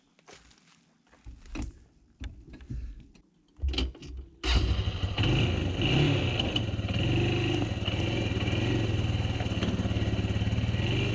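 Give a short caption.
A few scuffs and knocks.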